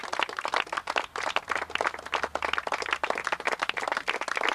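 A small group of people applauding by hand: dense, steady clapping.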